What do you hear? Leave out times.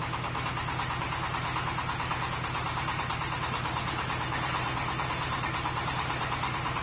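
Engine of a portable hydraulic water-well drilling rig running steadily at an even speed, with a fast, even pulse, between drilling strokes while the drill rod is being changed.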